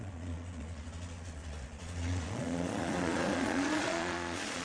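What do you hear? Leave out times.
582 cubic-inch big block Chevrolet V8 running on an engine dyno, its pitch stepping between steady engine speeds.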